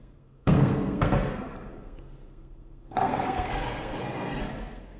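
Handling noise on a wooden desk: two sudden loud knocks, the first less than a second in with a quick second hit after it, the other about three seconds in, each trailing off over a second or two.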